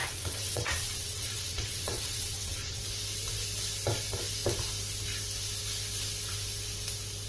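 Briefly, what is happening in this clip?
Minced garlic sizzling in melted butter in a nonstick frying pan.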